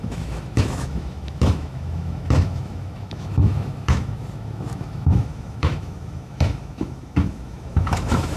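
Soccer ball being kicked and juggled off rubber boots: about nine sharp thuds, each half a second to a second apart, then a quicker run of lighter taps near the end.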